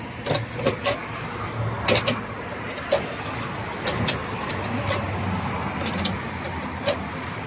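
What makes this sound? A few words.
vehicle engine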